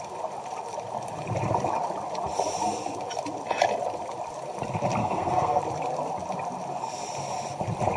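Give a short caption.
Underwater sound picked up through a camera housing.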